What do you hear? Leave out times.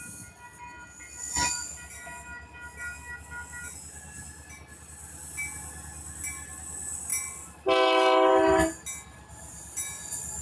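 Diesel locomotive horn sounding the grade-crossing signal: two long blasts, a short one and a final long one, over the regular ringing of the crossing-signal bell.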